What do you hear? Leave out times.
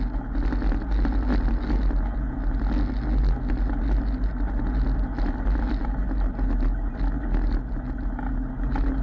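ATV engine running steadily as it drives along a bumpy dirt trail, with a heavy low rumble and frequent short knocks and rattles.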